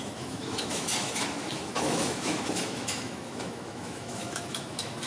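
Scattered light clicks and taps as a baby monkey clambers in and out of a front-loading washing machine's steel drum and over a pile of clothes, with a brief rustle of fabric about one and a half seconds in.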